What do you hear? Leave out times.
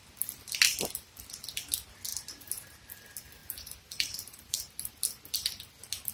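Rainwater dripping and splashing onto wet ground and puddles.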